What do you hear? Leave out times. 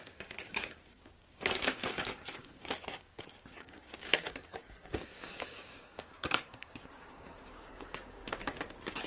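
Paper and cardboard packaging rustling and crinkling as it is handled, with scattered light taps and clicks.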